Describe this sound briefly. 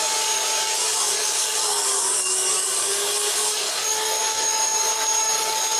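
Metabo sliding miter saw motor running steadily with its blade taking repeated short cuts into wooden slats.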